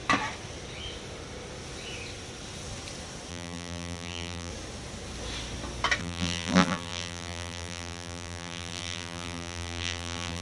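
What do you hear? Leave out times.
Steady street background noise with a few sharp knocks and clatters from handling pineapples and gear at a pineapple stall.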